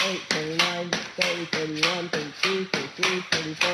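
Pogo stick bouncing on a hard floor, a sharp knock at each landing, steadily about three a second.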